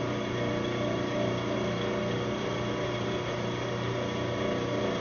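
A steady mechanical hum, like a motor running, with several constant tones and no change in level.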